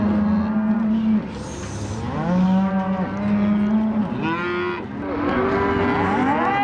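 Cattle mooing: a string of long calls one after another, with several calls overlapping near the end.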